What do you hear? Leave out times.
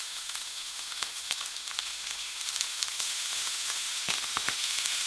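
Raw chicken thighs and wings sizzling and crackling in hot coconut oil in a cast-iron skillet as the pieces are laid in; the sizzle grows louder as the pan fills.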